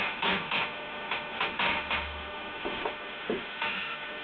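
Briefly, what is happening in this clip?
Irregular light clicks and knocks: a baby's hands tapping and grabbing at wooden banister spindles.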